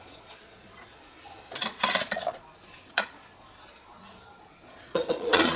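Plate and dish clatter: china handled and set down on a stone counter, in a short run of clinks about two seconds in, a single click a second later, and a louder clatter near the end.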